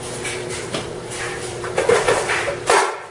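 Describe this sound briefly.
Hard plastic knocks and rattles as a small cotton candy machine is set down on a stone countertop and its clear plastic bowl is picked up and handled, several sharp clunks spread through, over a steady low hum.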